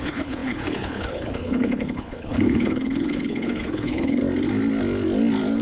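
KTM EXC 300 TPI two-stroke dirt bike engine revving while being ridden, its pitch rising and falling with the throttle. It drops off briefly about one and a half seconds in, picks up sharply, then wavers up and down toward the end.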